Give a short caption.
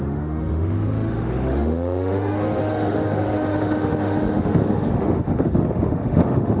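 ATV engine idling with a steady low note.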